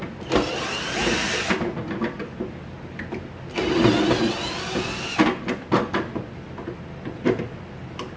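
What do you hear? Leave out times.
Cordless drill-driver running in three short runs, its pitch sliding, as it backs screws out of a plastic vacuum cleaner housing. Between runs come sharp clicks and knocks of handling.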